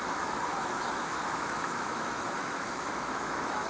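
Level crossing warning alarms sounding steadily while the barriers are down for an approaching train. One of the two alarms has a strange, squeaky, high-pitched tone.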